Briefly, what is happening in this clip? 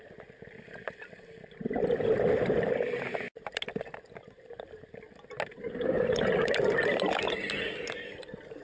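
Scuba diver breathing through a regulator underwater.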